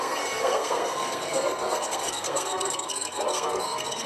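Battery-operated G scale toy steam train running close by on its track, giving a steady hiss that swells about once a second, with fast fine clicking.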